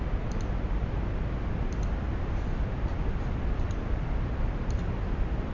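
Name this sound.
computer mouse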